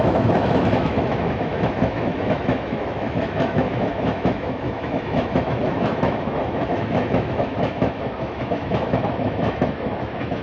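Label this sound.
passing train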